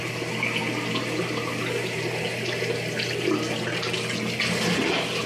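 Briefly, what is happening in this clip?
Water running steadily from a tap into a bathroom sink.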